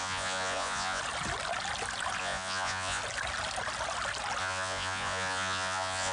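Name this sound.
aquarium water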